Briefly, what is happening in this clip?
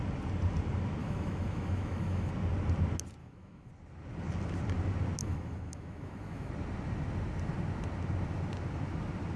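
Steady drone of a moving car's engine and tyres on the road, heard from inside the cabin.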